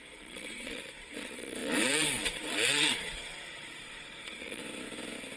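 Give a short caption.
2001 Honda CR250R's two-stroke single-cylinder engine running under the rider, its pitch rising and falling with the throttle, with four sharp revs.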